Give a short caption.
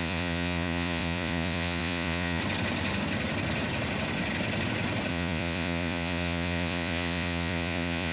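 Stainless-steel peanut cutting machine running with its vibrating grading sieve: a loud, steady mechanical rattle and hum.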